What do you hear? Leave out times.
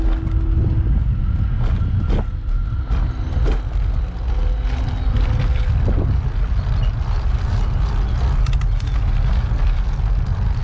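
Wind buffeting the microphone over the steady rolling rumble of an ICE Sprint X 26 recumbent trike's tyres on the path, with scattered short knocks and rattles from the ride.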